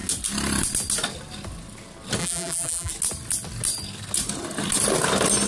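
Two Beyblade Burst spinning tops clashing in a plastic stadium: a series of sharp plastic clacks as they hit each other and the walls. The hits end in a dense flurry four and a half to five and a half seconds in, when one top bursts apart into its pieces.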